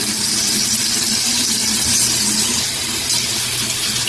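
Water running steadily from a bathroom faucet into the sink as a makeup brush is rinsed under the stream.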